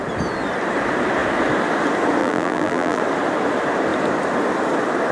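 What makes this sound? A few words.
waves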